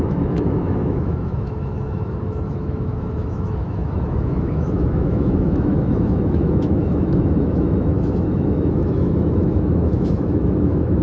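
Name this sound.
airliner cabin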